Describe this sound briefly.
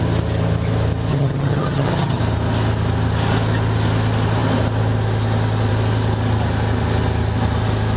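Fishing boat's engine running steadily under way, a constant low drone, with the wash of choppy sea against the hull.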